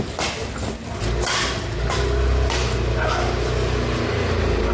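Badminton rackets striking a shuttlecock in a rally: four sharp smacks in the first three seconds, the loudest about one and a half seconds in, over a low steady rumble that starts about a second in.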